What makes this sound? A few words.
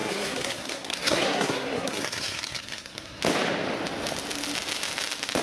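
firework cake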